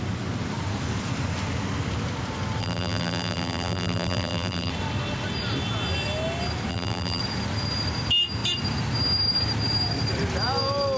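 Many motorcycles riding past in a long procession: a steady dense rumble of engines, with single bikes revving up and down as they pass.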